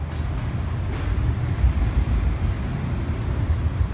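Low, uneven rumble of outdoor city background noise, with no clear single event.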